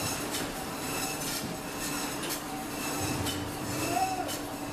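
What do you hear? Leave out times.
Automatic poultry cut-up line running: the overhead shackle conveyor and cutting modules clatter and click continually over a steady mechanical hum.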